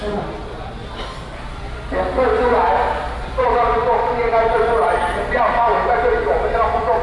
Qingdao E. Rd., Taipei City - Labor protest
Labor protest, Traffic sound
2 December 2016, 12:32